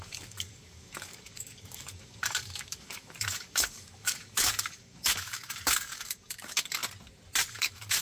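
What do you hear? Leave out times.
Shoe soles and heels stamping on the pieces of a toy tanker truck on concrete.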